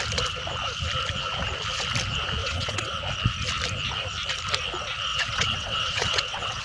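Rice-field frogs calling in a flooded paddy, a dense steady chorus with many short, scattered calls over it.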